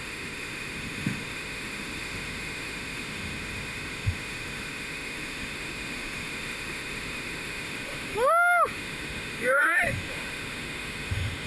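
Steady rush of a whitewater waterfall pouring into its plunge pool. Near the end a person gives two loud whoops, each rising and falling in pitch, about a second apart.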